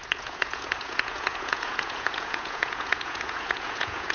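Audience applauding steadily, with individual hand claps distinct in the crowd.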